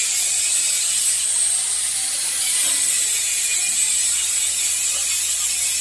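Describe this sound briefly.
Electric arc welding on the steel of an excavator bucket: a steady sizzling hiss from the arc, with no breaks.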